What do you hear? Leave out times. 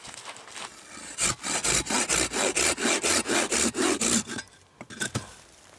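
Curved-blade hand saw cutting through a thin wooden pole in three long runs of quick back-and-forth strokes.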